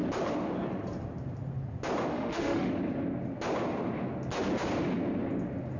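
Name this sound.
gunshot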